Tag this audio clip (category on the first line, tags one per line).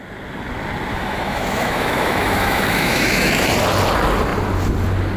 Sound effects > Vehicles
car
traffic
vehicle